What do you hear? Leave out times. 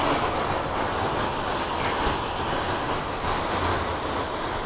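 Steady rushing noise of a bicycle on the move: wind over the microphone and tyres rolling on the road.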